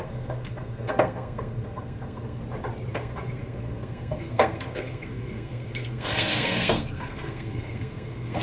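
Water running from a Moen single-handle faucet spout into a bathroom sink, starting about two and a half seconds in and twice rushing louder for under a second, with a few sharp metal clicks of the screwdriver on the cartridge early on. The water runs though the faucet should be shut off: "something isn't tight", and the new cartridge, the owner thinks, is not seated properly.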